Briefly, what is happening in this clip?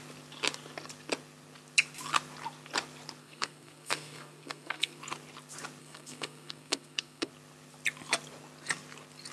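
Close-up chewing and biting of crunchy raw vegetables and papaya salad: many crisp crunches and wet mouth sounds scattered throughout.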